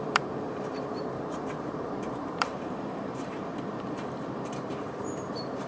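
Steady outdoor background rush with two sharp, short clicks, one about half a second in and one about two and a half seconds in, and a few faint high chirps.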